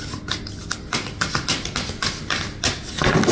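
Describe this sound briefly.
A tarot deck being shuffled by hand.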